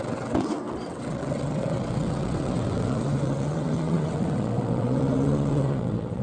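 Mitsubishi Canter light truck's diesel engine pulling away under a heavy load, its pitch climbing steadily as it accelerates, then fading near the end as it moves off.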